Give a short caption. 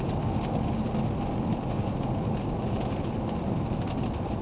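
Alfa Romeo 159 2.4's five-cylinder diesel engine running steadily while driving, with an even rush of tyre and road noise, heard from inside the cabin.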